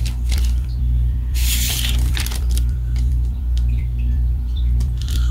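Sheet of watercolor paper sliding and rustling on the table in one brief burst about one and a half seconds in, with a few faint ticks around it. Underneath is a steady low hum that pulses slowly.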